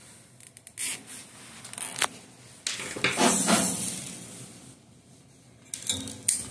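Hands handling small parts and tools against the dehydrator's sheet-metal panel: a few sharp clicks, then two bursts of rubbing and clatter, the louder one near the end.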